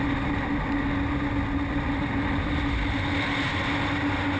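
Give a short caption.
Steady rush of airflow over a paraglider's camera in flight.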